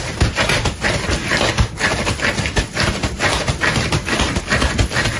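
Gloved hands patting and pressing chicken shami kebab mixture into a patty: a quick, irregular run of soft pats, several a second.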